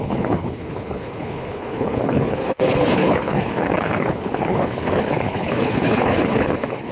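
An oncoming express train hauled by a WAP-7 electric locomotive passing close alongside at speed, heard from the open door of a moving train: rushing air, wind buffeting the microphone and wheels clattering on the rails. It grows louder about two seconds in as the locomotive and coaches draw level.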